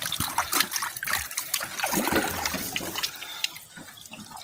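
Water trickling and splashing, with scattered small knocks and clicks.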